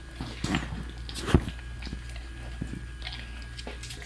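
Dog chewing a treat: faint, irregular crunches and clicks, with one sharper click about a second in.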